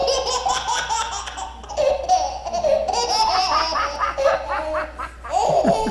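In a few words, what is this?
laughter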